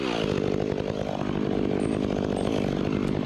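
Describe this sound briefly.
Stihl chainsaw cutting through a pine trunk at high revs.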